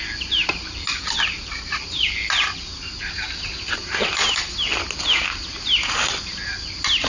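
Chicks peeping over and over in short falling chirps, while a metal spoon clinks sharply now and then against a bowl and an aluminium pot as raw chicken pieces are spooned in. A steady high hum runs underneath.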